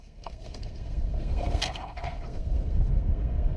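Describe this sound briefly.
A four-wheel-drive ute driving slowly along a bush track: a steady low rumble of engine, tyres and wind on the mounted camera, with thorny branches scraping, crackling and snapping along the bodywork several times.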